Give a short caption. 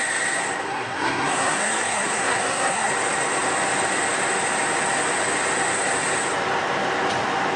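Boring bar with a carbide insert cutting inside the bore of a cast plate spinning in a lathe, with a loud, steady high-pitched squeal over the machine noise.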